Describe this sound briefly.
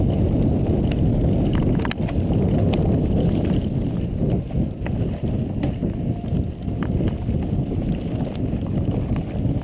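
Mountain bike riding at speed on a dirt trail: a steady low wind rumble on the microphone, with scattered clicks and knocks as the bike rattles over the ground.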